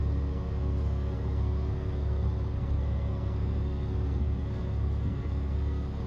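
Crane truck's diesel engine running steadily to drive the hydraulics of its Palfinger loader crane, a constant low rumble with a steady hum over it.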